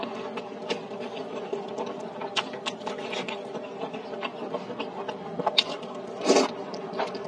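Close-miked eating of noodles in spicy soup: wet chewing and small mouth and chopstick clicks, with a short slurp of noodles a little over five and a half seconds in. A faint steady hum runs underneath.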